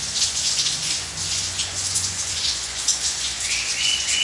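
Steady rain falling outside, with many small drops splashing on wet hard ground. A brief high whistle-like tone sounds near the end.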